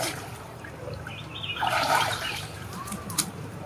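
Young macaques splashing in a pool of water: one splash dying away as the sound opens and a second about two seconds in, with a few short high chirps in between.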